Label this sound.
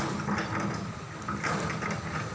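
excavator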